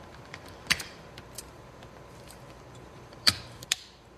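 Sharp clicks and cracks from an active stylus's metal tip end, gripped in locking pliers and bent to crack the glue holding it. The loudest cracks come about a second in and twice close together near the end.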